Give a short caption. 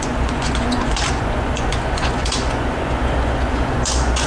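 Outer leaves being snapped and peeled off a head of green cabbage by hand.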